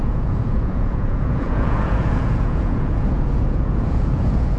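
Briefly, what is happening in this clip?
Steady low rumble of road and engine noise inside a car's cabin at highway speed.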